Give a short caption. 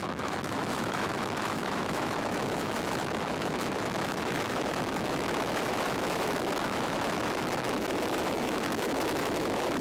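Wind buffeting the phone's microphone at high speed on a steel roller coaster, with the train running along the track.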